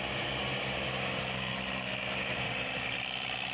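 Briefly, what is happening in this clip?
Diesel tractor engines working under heavy load as a Swaraj 744 XT hauls a fully loaded earth trolley with a Mahindra 575 DI assisting.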